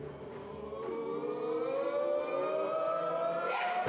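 Wrestling crowd voices holding one long note that slowly rises in pitch, building while a wrestler is held upside down in a stalling vertical suplex. A thud of bodies hitting the ring canvas comes right at the end.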